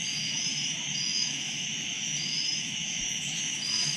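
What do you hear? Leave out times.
Evening chorus of crickets and other insects.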